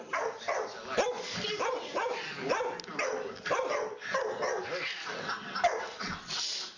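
Dog barking and yipping over and over at an uneven pace while fighting with a cat.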